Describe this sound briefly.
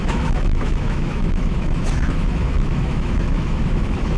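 Steady low rumble of an Airbus A380 heard from inside the passenger cabin as the plane rolls along the ground, with a few light ticks or rattles.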